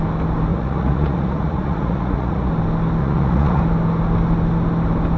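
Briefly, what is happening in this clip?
TVR V8S's Rover V8 engine running at a steady cruise, a constant drone over tyre and road noise, heard from inside the car.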